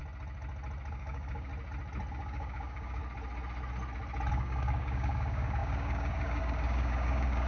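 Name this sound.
tractor engine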